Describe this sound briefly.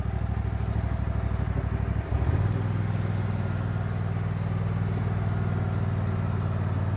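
Husqvarna LGT2654 lawn tractor's V-twin engine running steadily as the tractor drives across grass.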